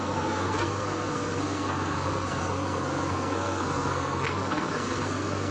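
JCB backhoe loader's diesel engine running steadily, a constant low drone, with two faint clicks.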